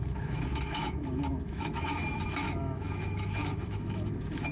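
Irregular scraping, rubbing and clicking of a sewer inspection camera's push cable being fed into a drain line, over a low steady hum.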